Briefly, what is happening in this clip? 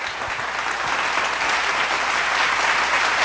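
Live studio audience applauding.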